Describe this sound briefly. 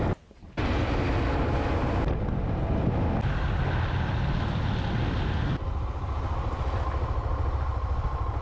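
Motorcycle engines running on the move, with a dense rush of noise.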